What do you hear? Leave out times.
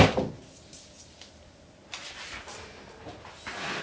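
A Thai cat pouncing on a feather wand toy.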